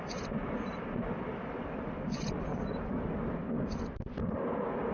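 Steady rumbling noise of a factory chimney demolition as the dust cloud billows, with indistinct voices of onlookers; a brief drop-out and then a sharp crack come about four seconds in.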